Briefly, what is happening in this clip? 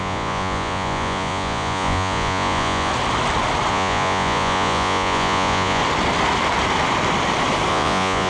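River water rushing over a low concrete weir and around rocks: a steady rushing that slowly grows louder.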